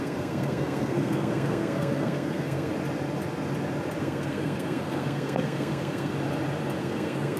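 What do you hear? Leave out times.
Steady road and engine noise of a car, heard from inside the cabin.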